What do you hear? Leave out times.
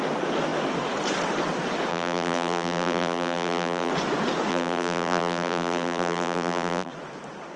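Fast-flowing water of the Bistrița river rushing steadily.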